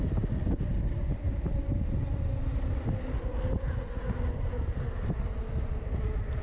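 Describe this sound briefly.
Wind buffeting the camera's microphone as a mountain bike rolls along a paved road, a loud steady rumble. Under it, a faint hum that rises and falls slowly with the bike's speed, typical of knobby tyres on pavement.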